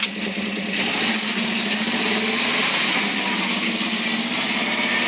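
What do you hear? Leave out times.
Jeep Wrangler YJ engine running under load as the mud-tired Jeep crawls through a deep mud rut, its pitch wavering with the throttle.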